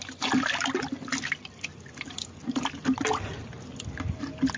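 Water splashing and dripping in a plastic bucket as a hand rubs and swirls a raw mango to wash it, in irregular small splashes.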